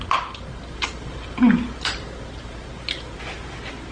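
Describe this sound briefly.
Close-miked eating of snow crab legs.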